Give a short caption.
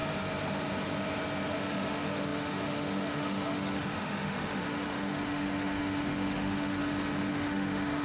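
Olive oil mill machinery running: a loud, steady mechanical hum with several steady whining tones.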